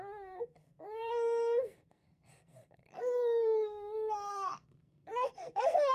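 Baby crying: four drawn-out cries with short pauses between them, the last still going at the end.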